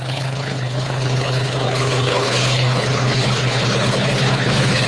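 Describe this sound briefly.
Monster truck engines revving hard as the trucks race.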